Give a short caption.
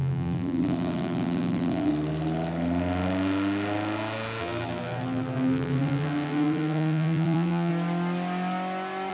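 Toyota 1NZ 1.5-litre four-cylinder from a Prius, breathing through four individual throttle bodies, pulling at full throttle on a rolling-road dyno.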